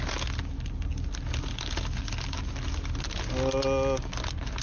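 Plastic bait packages crinkling and rustling with irregular clicks as bags of soft plastic lures are rummaged through. There is a short hummed voice sound about three and a half seconds in, over a steady low hum.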